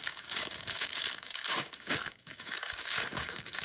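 Baseball card pack wrapper being torn open and crinkled by hand, in a run of short rustling tears with the loudest about one and three seconds in.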